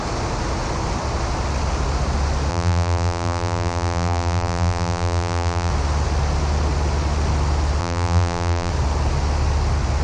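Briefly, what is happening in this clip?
Maule M5-180C light aircraft in cruise flight, heard from outside the cabin.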